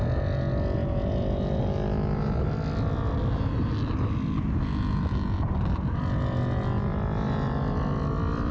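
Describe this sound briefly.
Sport motorcycle engine heard from on board while it laps a track, its revs rising and falling again and again with throttle and gear changes.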